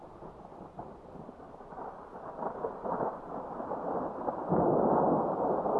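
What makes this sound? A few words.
thunder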